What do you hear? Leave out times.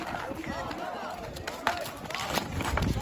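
Players and onlookers shouting during an outdoor ball hockey game, with a few sharp clacks of sticks on the ball or pavement.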